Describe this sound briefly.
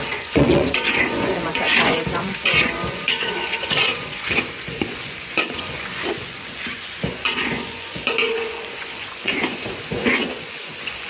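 Metal spatula scraping and knocking irregularly against a metal wok during stir-frying, over a steady sizzle.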